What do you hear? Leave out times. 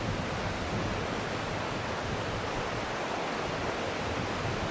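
Steady rushing of river water.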